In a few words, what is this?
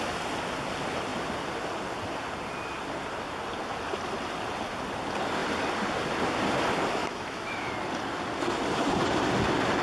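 ocean waves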